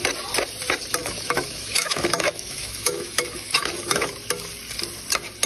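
Seasoned ground taco meat sizzling in a pan while a metal spoon stirs it, scraping the pan with many short clicks and scrapes.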